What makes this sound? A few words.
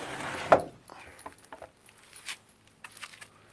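cabinet drawer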